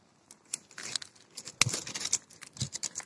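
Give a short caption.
A bonfire of dry acacia branches and old boards crackling.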